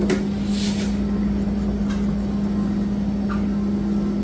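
A spoon scraping and tapping thick frozen-fruit yogurt smoothie in a plastic blender jar, a few faint scrapes, over a steady low hum.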